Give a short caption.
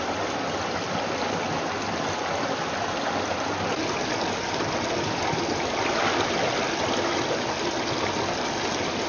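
Shallow river water flowing steadily, with a few brief louder swishes of water as someone wades through it.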